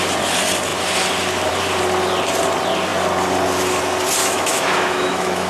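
Steady, even drone of a motor or engine, one low pitched hum with overtones that does not change.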